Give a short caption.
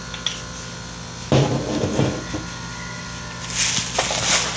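Packaging being handled.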